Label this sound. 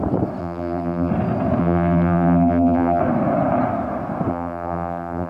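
jet engine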